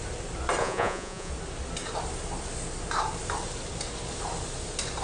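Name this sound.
frying pan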